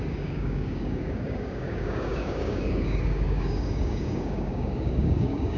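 GWR Class 802 bi-mode train pulling out and passing close by: a steady rumble of wheels on the rails and running gear, growing slightly louder. A faint high whine comes in about three and a half seconds in and again near the end.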